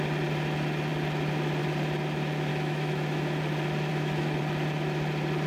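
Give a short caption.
Thermo King SB-210 trailer refrigeration unit running steadily, its diesel engine and compressor giving a constant deep hum with steady higher tones, the unit cooling strongly.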